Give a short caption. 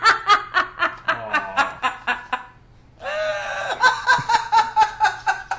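Yellow-naped amazon parrot laughing.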